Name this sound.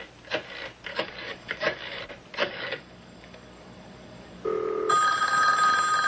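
telephone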